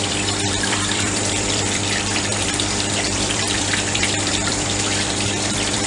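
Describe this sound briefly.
Small garden-pond waterfall trickling and dripping over rocks, a steady, even sound. A faint steady high tone runs underneath.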